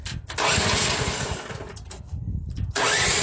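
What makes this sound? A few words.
excavator engine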